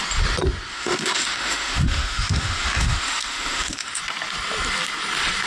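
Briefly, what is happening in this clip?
Tree-climbing hardware clinking and gear rustling against bark and branches as a climber handles a lanyard: a string of sharp clicks and knocks over low rumbling thumps.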